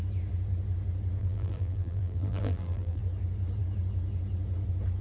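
Portable bandsaw sawmill's engine running steadily with a low hum, and a brief rushing noise about two and a half seconds in.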